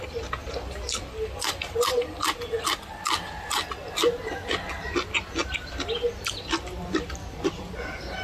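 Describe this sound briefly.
Close eating sounds, irregular wet clicks and lip-smacks of someone chewing noodles and fresh vegetables, with a rooster crowing in the background.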